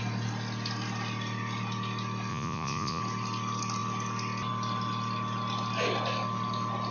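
Booster pump of a C-5 Plus reverse-osmosis water filter running, a steady low hum with a faint high whine above it.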